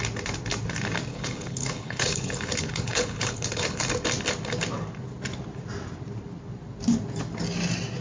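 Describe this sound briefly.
Fenugreek seeds poured from a plastic packet into a glass jar.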